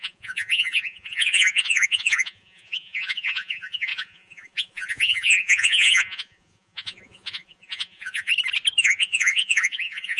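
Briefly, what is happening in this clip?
Bulbul singing.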